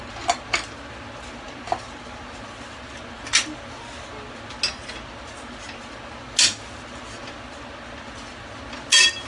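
Pots and a kettle being handled on a gas stove: a handful of separate sharp knocks and clinks of metal cookware. The two loudest come in the second half, and the last of them rings briefly.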